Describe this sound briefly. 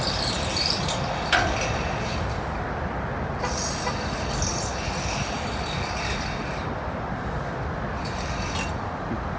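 Freight car rolling slowly during a switching move, its wheels making a steady low rumble on the track.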